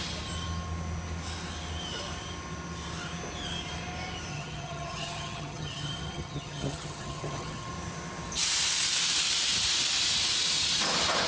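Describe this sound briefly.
Car wash tunnel machinery running with a steady mechanical hum.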